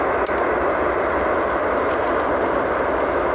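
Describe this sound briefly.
Steady rushing noise of an Airbus A319-100 airliner heard from on board.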